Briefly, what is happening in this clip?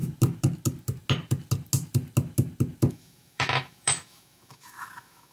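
Pestle pounding spices in a green marble mortar.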